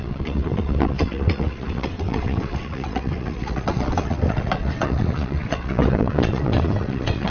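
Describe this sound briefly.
Passenger coaches of a steam train rolling past at close range.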